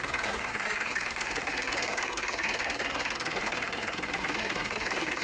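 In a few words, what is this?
tractor engine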